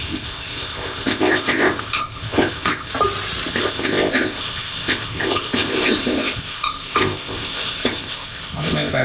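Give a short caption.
Chopped onions sizzling in hot oil in an aluminium pot while a steel spoon stirs and scrapes them, clicking now and then against the pot.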